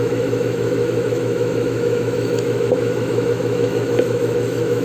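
Steady low background hum, with two light plastic clicks about two and a half and three and a half seconds in as a squeegee card is pressed over polarizer film on an LCD gauge panel.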